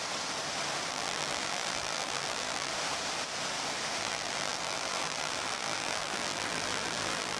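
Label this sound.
rain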